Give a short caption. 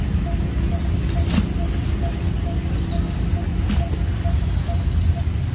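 Outdoor forest ambience: a steady low rumble under steady high tones and a faint regular ticking, with a few sharp clicks.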